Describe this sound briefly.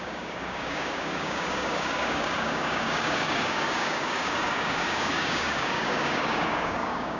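Road traffic noise.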